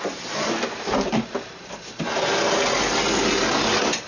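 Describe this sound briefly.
Packing tape being slit and torn off the top of a cardboard box, in long rasping stretches.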